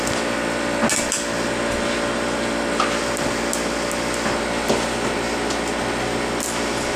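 Light knocks and clicks of kittens playing with a feather wand toy around wooden chair and table legs, a quick cluster about a second in and a few single taps later, over a steady hum.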